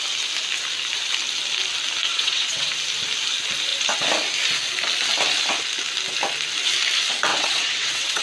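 Sliced onions sizzling in hot oil in a kadai, stirred with a perforated steel ladle. The ladle scrapes and clicks against the pan over a steady sizzle, more often in the second half.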